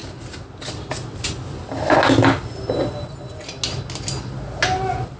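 Light kitchen handling sounds: a plastic spice shaker shaken and set down, and a glass vinegar bottle picked up, with small clicks, taps and rustles. A louder brief sound comes about two seconds in.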